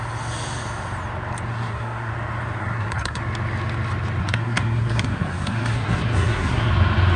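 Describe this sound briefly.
Diesel locomotive of an approaching CSX intermodal freight train, a steady low engine drone that grows louder throughout.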